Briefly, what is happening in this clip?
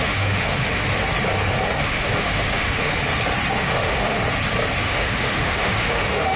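Dog treadmill running with a harnessed dog's paws on the belt: a steady rolling rumble and hiss.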